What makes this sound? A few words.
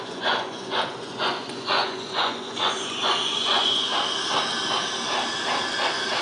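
model locomotive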